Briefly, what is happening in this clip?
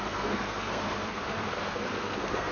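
River water flowing over stones, a steady even sound.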